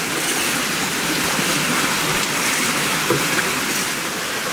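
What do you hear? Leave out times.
Steady rushing of a flowing river, with a few faint light clicks and taps from knife work close by.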